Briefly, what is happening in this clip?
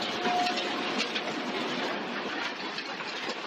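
Belt conveyor running at a transfer point: a steady rushing rattle of the belt passing over its idler rollers, with many small clicks.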